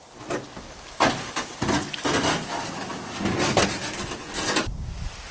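Jon boat hull being dragged over dry grass and dirt, scraping in a series of rough pulls that stop about four and a half seconds in.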